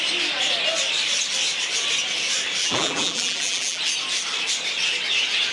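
A flock of budgerigars chattering and chirping continuously. There is a short muffled bump about halfway through.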